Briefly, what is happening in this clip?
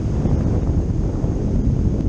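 Loud wind buffeting the camera microphone as the tandem paraglider flies through the air, a steady low rumble.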